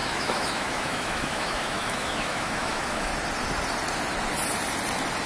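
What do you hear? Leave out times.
Steady outdoor ambience in a pine forest: a soft, even rushing hiss.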